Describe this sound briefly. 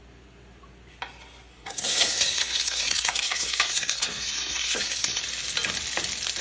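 Sliced red onions frying in hot oil in a granite-coated wok, stirred with a wooden spatula.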